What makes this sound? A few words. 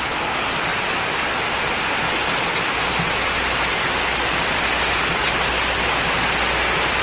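rain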